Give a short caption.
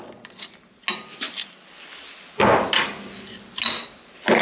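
Hand tools and power steering pump parts clanking and knocking on a workbench: a string of separate sharp knocks, one with a brief metallic ring.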